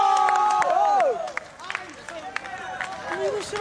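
A group of young men shouting: a loud drawn-out yell that falls away after about a second, then scattered shorter shouts and calls with a few sharp clicks.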